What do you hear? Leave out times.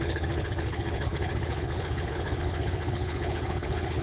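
Antonov An-2's nine-cylinder radial engine cold-starting.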